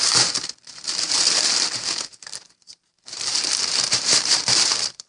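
Grey plastic poly mailer bag crinkling and rustling in uneven bursts as hands pull it open, with a brief pause about three seconds in.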